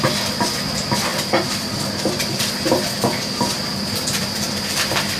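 Ginger slices frying in hot oil in a pan, a steady sizzle with irregular small pops as the ginger browns, and the scrape and tap of a wooden spatula stirring them.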